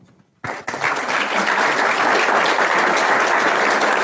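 Audience applauding: dense clapping that starts about half a second in and keeps going steadily.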